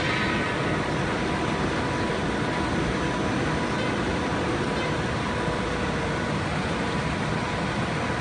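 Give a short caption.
Plastic film blowing machines running in production: a loud, steady mechanical noise with a faint constant whine.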